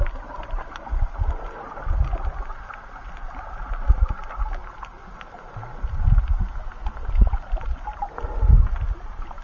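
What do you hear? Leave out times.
Underwater sound picked up by a snorkeller's camera: a muffled, steady rushing hiss with faint scattered clicks, and irregular dull low thumps of water moved by the swimmer.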